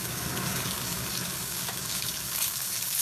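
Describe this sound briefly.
Long purple eggplant halves sizzling as they shallow-fry in hot oil in a pan.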